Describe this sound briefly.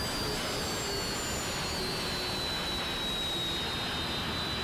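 English Electric Canberra's twin Rolls-Royce Avon turbojets running loud as the aircraft taxis close by: a high whine over a rushing roar.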